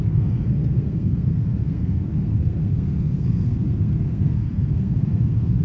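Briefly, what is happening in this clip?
Steady low rumble of jet engine and airflow noise heard inside the cabin of a Boeing 787-9 airliner in flight after takeoff.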